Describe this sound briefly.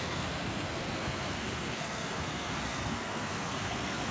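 Floodwater rushing fast down a street as a steady, loud torrent, mixed with the hiss of heavy rain.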